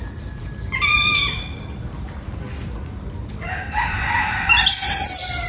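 A rooster crowing: one loud crow about two seconds long, starting a little under three and a half seconds in, with a shorter high call about half a second in.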